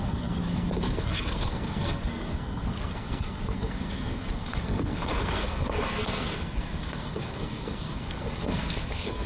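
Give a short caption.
Water lapping and splashing around a swimmer in the water beside a sea kayak as he handles the paddle and a paddle float, with a few sharp knocks.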